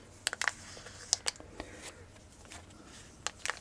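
Pokémon trading cards and their opened foil booster packet being handled: a few short, crisp crinkles and clicks, in small clusters about half a second in, around a second and a half, and near the end.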